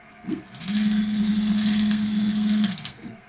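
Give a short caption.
Enraged Rabbit Carrot Feeder filament changer on a 3D printer running a filament change: its stepper motors whine in a series of short moves that ramp up and down in pitch.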